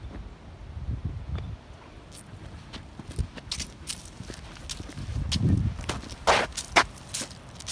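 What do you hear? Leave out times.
Walking footsteps on a dry dirt path strewn with fallen leaves, with scattered sharp clicks and occasional low thumps.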